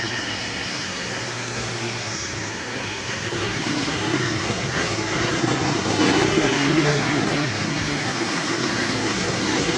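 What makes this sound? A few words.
hair trimmer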